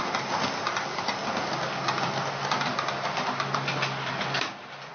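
TT-scale model VT 175 diesel express railcar running past on the layout: a steady motor hum with a fast rattle of wheel clicks on the track, falling away sharply about four and a half seconds in.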